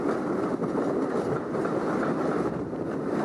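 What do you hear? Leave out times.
Kitson & Company-built steam locomotive running on the line with its train, gradually growing louder.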